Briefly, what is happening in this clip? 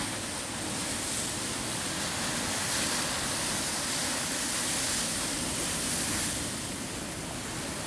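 Rough sea surf breaking continuously against a rocky lava shoreline.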